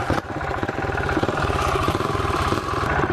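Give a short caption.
Coleman CT200U-EX minibike's 196cc single-cylinder four-stroke engine being pull-started: a few knocks and tugs.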